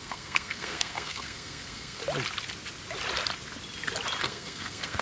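Hooked crucian carp splashing at the surface as it is drawn into the shallows at the bank, a run of irregular splashes and water noise.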